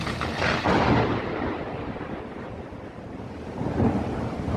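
Heavy thunderstorm: steady rain and wind noise with two loud surges of thunder, one about half a second in and a deeper, longer one starting around three and a half seconds in.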